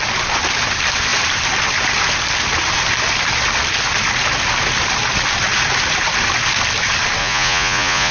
Soundscapes > Urban
water fountain city 01
Artificial fountain of an apartment building.
artificial, fountain, water